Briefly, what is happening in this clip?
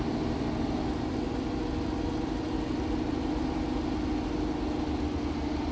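Mercedes-Benz Conecto G articulated city bus under way, heard from inside the passenger cabin: its Mercedes-Benz OM 457 LA 12-litre straight-six diesel runs steadily under a haze of road and tyre noise.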